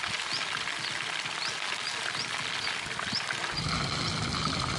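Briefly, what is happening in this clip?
Whole frogs sizzling in a hot steel wok: a dense crackle with many small pops.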